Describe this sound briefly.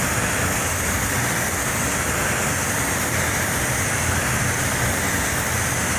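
Steady compressed-air hiss of a paint spray gun laying down clear coat, over the rush of the spray booth's air.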